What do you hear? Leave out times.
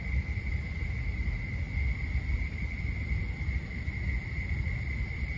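Crickets trilling in one steady, unbroken high-pitched chorus, over a low rumble.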